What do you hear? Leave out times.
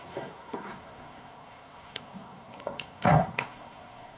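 Plastic K'nex rods and connectors clicking and snapping together as a model is assembled by hand, with pieces tapping and knocking on a wooden tabletop.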